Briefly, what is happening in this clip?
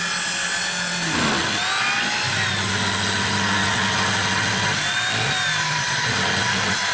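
Handheld electric circular saw ripping a wooden plank lengthwise, the motor running steadily under load as the blade cuts through the wood.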